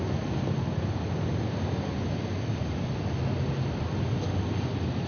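Steady rushing noise with a low rumble underneath, unchanging throughout.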